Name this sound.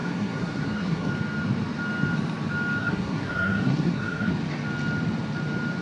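backup alarm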